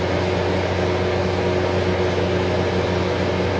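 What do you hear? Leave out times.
A steady low hum with a faint constant whine above it, unchanging throughout.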